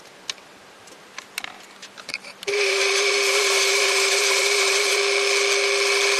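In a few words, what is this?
lathe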